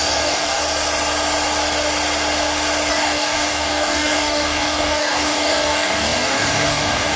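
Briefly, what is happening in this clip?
CNC router spindle running steadily, its bit carving into wood with a constant whine over the cutting noise.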